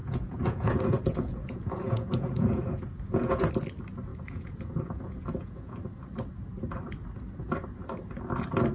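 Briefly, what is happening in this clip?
Brass padlock being taken apart by hand: scattered sharp metallic clicks and clinks as the lock body, shackle and small parts knock together and are set down, with a few louder knocks.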